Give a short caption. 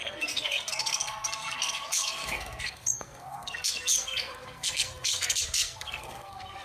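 A flock of budgerigars chattering.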